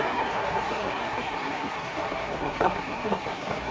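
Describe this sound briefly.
An express train passing close by, its wheels clattering over the rail joints.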